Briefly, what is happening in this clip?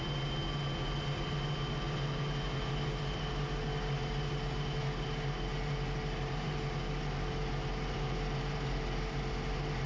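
Ursus 1224 tractor's diesel engine running steadily under way on the road, heard from inside the cab with a deep, even hum.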